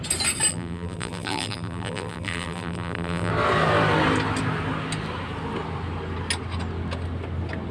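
A motor vehicle engine running, swelling about two and a half to three and a half seconds in and then holding steady. Short metallic clicks of hand tools and bolts are heard on and off.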